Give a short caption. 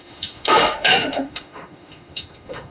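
A metal spoon knocking and clinking against an aluminium cooking pot on the stove: several separate strikes.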